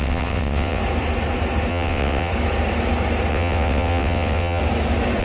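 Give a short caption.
Diesel bus engines running at a bus station.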